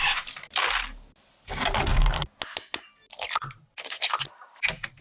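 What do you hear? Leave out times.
Cleaver chopping toasted walnuts on a wooden cutting board.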